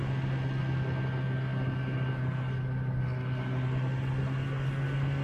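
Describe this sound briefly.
Snowmobile engine running steadily at cruising speed, heard from on board the moving sled.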